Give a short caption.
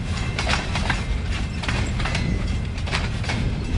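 Freight train of boxcars rolling past close by: a steady low rumble of steel wheels on rail with a constant run of clicks and clanks as the wheels cross rail joints. Faint high squealing tones come and go.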